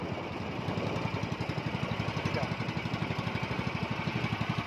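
Outrigger fishing boat's engine running steadily under way, a fast, even chugging.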